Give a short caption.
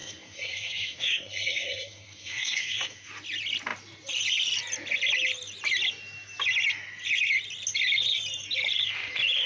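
A flock of small parrots, lovebirds and budgerigars, chirping and chattering nonstop in shrill, overlapping calls.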